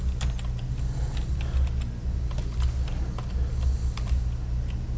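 Computer keyboard being typed on in irregular, scattered key clicks, over a steady low electrical hum.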